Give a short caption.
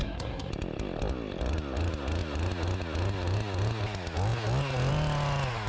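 Two-stroke chainsaw cutting through tree stumps near the ground, the engine revving up and falling back over several cuts, with one long full-throttle stretch.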